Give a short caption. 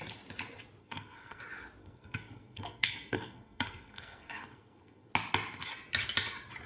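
Metal spoon stirring a thick mayonnaise sauce in a small bowl, with repeated clinks and scrapes against the bowl in bursts and short pauses.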